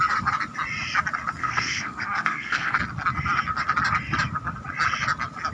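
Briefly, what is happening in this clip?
A flock of domestic ducks quacking continuously in a dense, overlapping chatter while they crowd round their feed.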